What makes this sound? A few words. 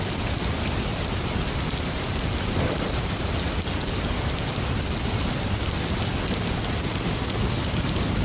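rain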